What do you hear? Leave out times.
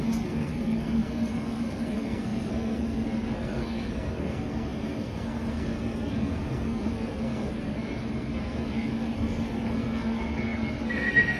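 Elizabeth line Class 345 train running underground, heard from inside the carriage: a steady rumble with a low hum.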